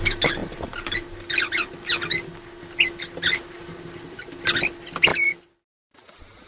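Sped-up household audio of a toddler dropping objects into a wicker basket: rapid high chirpy squeaks mixed with light clicks and clatters, cutting off suddenly near the end.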